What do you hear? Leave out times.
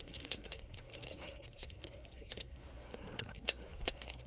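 Metal via ferrata carabiners clinking and rattling against the steel safety cable and each other as a climber moves up the rock: a string of sharp, irregular clinks, with a couple of brief scraping rustles.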